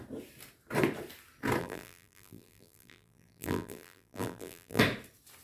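Large dressmaking shears cutting through brown pattern paper: a run of about seven crisp snips, some close together, with short pauses between.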